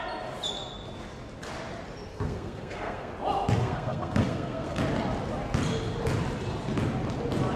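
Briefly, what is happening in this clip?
A basketball being dribbled, its bounces echoing in a large gym, with a few short high sneaker squeaks and players' voices calling out.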